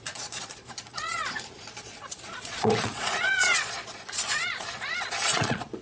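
Newborn kitten mewing, a few thin, high-pitched cries that rise and fall. There is a sharp knock about two and a half seconds in.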